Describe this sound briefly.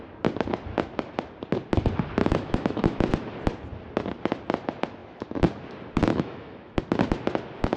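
A fireworks display: rapid, dense crackling and popping from bursting crackle stars and shells, coming in waves that build and thin out.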